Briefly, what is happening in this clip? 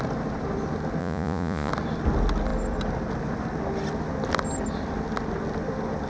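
Bass boat's outboard motor running steadily, a low continuous rumble, with a couple of low thumps and a few short clicks.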